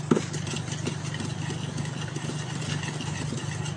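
Wire whisk stirring creamed ghee and sugar in a plastic bowl by hand: soft repeated scraping and light ticking, with one sharper click about a third of a second in, over a steady low hum.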